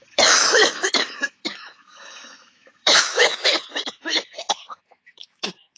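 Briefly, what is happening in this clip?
A woman coughing.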